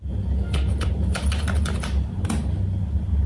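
A quick run of small, sharp sticky clicks as a liquid-lipstick applicator wand dabs onto clear slime, the last click the loudest, over a faint low hum.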